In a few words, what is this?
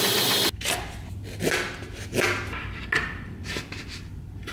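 bandsaw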